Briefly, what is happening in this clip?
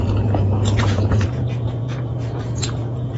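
A person chewing mouthfuls of rice, dal and fried vegetables close to the microphone, with many small crunches and wet mouth clicks, over a low steady hum that shifts in pitch a few times.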